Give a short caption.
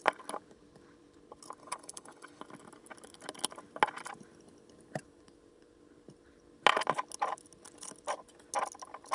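Plastic LEGO pieces clicking, tapping and rattling as they are handled and pressed together, in irregular bursts with short pauses between.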